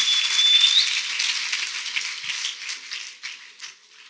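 A congregation applauding, the clapping fading away over about four seconds. A high whistle is held for about a second at the start, rising at its end.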